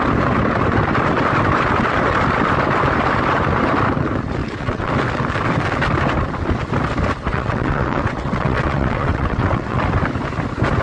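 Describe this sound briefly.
Indian Railways passenger train running at speed, heard from the side of the coach: a steady rush of wind and wheel-on-rail running noise, with wind on the microphone.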